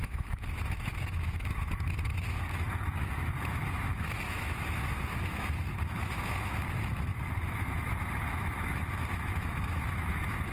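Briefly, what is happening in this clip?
Skydiving freefall wind rushing over a helmet camera's microphone, loud and steady: a low rumble with a hiss above it.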